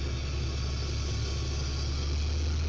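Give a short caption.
Caterpillar Challenger MT875 tractor's diesel engine running under load, heard from inside the cab as a steady low drone that steps up and down in pitch a few times.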